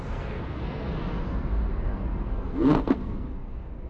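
A car's low rushing rumble, slowly fading, with a brief laugh about three seconds in.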